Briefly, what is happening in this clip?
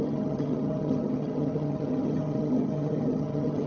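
Simulated aircraft engine drone from a flight simulator's sound system, held steady on final approach.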